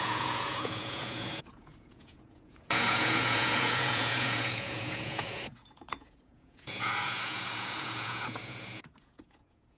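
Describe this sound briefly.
Drill press running a large hole saw down through a wooden board.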